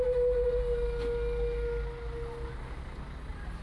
Fulong St., Gongliao Dist., New Taipei City - Traffic noise
traffic noise, Rode NT4+Zoom H4n